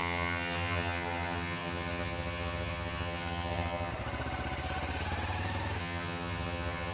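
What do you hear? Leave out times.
Kawasaki Ninja 250's parallel-twin engine at low speed, the revs rising and falling a few times.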